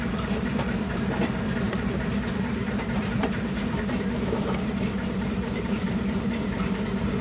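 A steady low hum over even background noise, with a few faint small clicks.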